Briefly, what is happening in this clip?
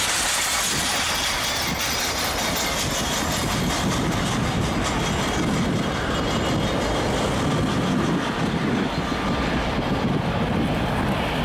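Boeing 737-800 jet engines (CFM56-7B) running loud and steady as the airliner rolls along the runway.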